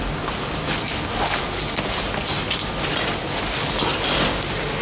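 Scattered light clicks, rustles and small metallic jingles as a person crosses the room and sits down in a chrome-framed armchair.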